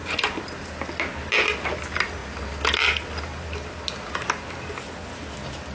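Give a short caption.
Handling noise: a screw and washer clicking and scraping against a thin tin can and a stretched rubber balloon as the screw is pushed through the balloon. There are about half a dozen sharp clicks.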